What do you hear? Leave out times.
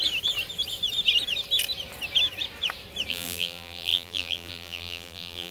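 Many chicks peeping continuously in a dense, high-pitched chorus of short chirps.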